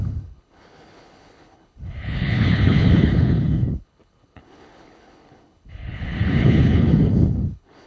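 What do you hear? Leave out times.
A man's deep, slow yoga breathing.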